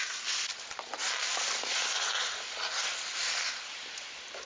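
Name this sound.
frying oil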